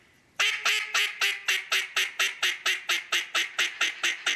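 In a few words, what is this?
duck call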